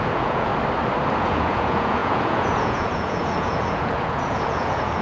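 Steady rushing of flowing river water. In the second half a small bird sings short runs of quick, falling high notes.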